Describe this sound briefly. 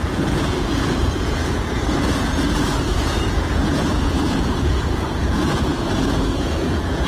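A CSX freight train led by a GE C40-8W diesel locomotive sounds its air horn: a long blast, a short one and another long one, over the engines' low rumble.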